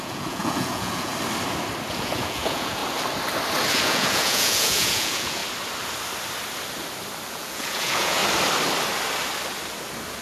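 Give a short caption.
Atlantic surf breaking and washing up a sandy beach as a steady wash.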